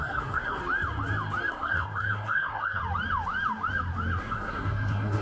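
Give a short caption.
Emergency vehicle siren: a slow falling wail.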